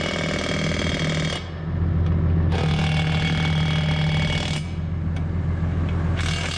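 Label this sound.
impact wrench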